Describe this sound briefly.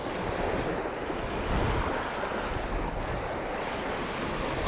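Surf washing onto the beach.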